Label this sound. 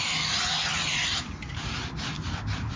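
aerosol spray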